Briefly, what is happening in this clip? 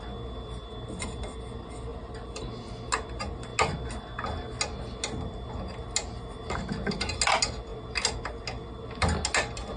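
Scattered small clicks and taps of hands working the screws and metal parts of an embroidery machine's cap driver.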